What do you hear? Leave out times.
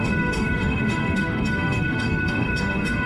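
Freight cars rolling past, their wheels clacking and rumbling over the rails, while the crossing bell rings steadily with the signals active.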